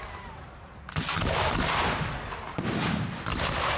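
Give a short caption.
Aerial fireworks display.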